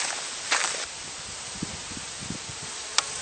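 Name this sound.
insect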